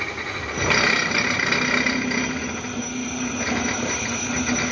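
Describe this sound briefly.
A horizontal milling machine's disc cutter cuts a tooth slot into a metal dog clutch blank, a steady mechanical cutting noise with a held pitched tone.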